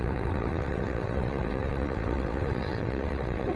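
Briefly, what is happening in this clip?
Steady low rumble of idling vehicle engines.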